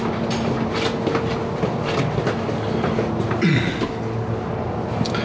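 Metal sockets and tools clinking and clicking as they are handled while the right size socket for an impact driver is picked out, with one louder clank about three and a half seconds in. A steady low hum runs underneath.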